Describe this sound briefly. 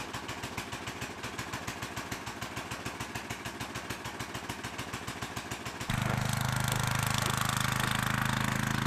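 Tecumseh 9 hp single-cylinder snowblower engine on a shopping-cart go-kart, running with an even rhythmic chug.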